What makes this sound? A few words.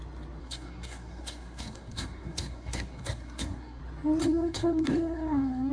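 fork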